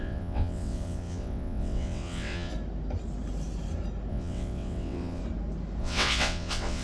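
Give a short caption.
A Ryuko santoku blade stroked back and forth over a cow-leather strop, a steady run of soft rubbing strokes: the final stropping that follows the 3000-grit stone and removes the burr.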